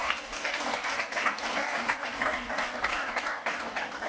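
Audience applause: many people clapping in a dense, steady patter.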